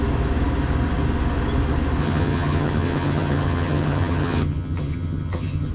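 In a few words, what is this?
frying pan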